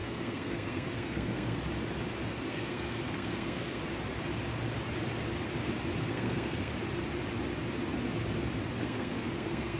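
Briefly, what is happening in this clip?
Steady rain falling in a thunderstorm: an even hiss with no thunder claps.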